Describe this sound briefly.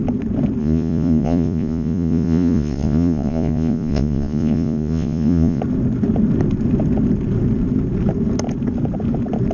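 Mountain bike rolling fast over a hard-packed dirt trail: a steady tyre and frame rumble, dense with small clicks and rattles, and wind on the microphone.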